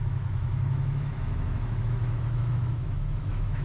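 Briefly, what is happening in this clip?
Western Star semi truck's diesel engine running at low speed, a steady low drone.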